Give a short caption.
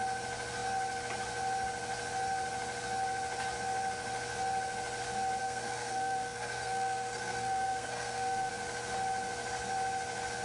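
KitchenAid bowl-lift stand mixer running at speed, its motor giving a steady whine as it beats sponge cake batter.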